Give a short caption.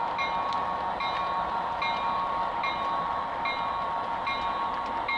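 O-gauge model train running on ScaleTrax track, heard from a car in the train.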